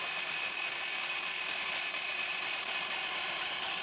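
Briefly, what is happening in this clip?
Electric-motor-driven toka (fodder chaff cutter) with a large flywheel running steadily while green fodder is fed into its blades, with a steady high whine over the machine noise.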